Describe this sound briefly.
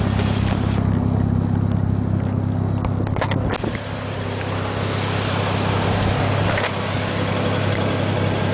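Single-turbo Toyota Supra MK4's straight-six engine idling steadily.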